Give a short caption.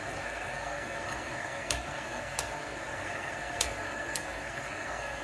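Pot of hot water bubbling with a steady low hiss as peeled tangerines are pushed under with a skimmer. About half a dozen light clicks come from the skimmer knocking against the fruit and the pot.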